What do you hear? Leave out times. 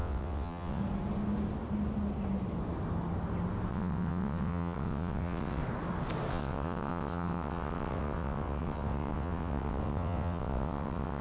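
Steady city street traffic.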